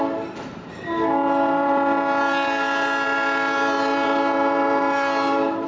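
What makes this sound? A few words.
train horn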